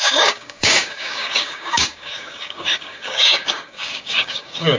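Two sharp smacks about a second apart, the first the louder, with faint rustling and rubbing around them.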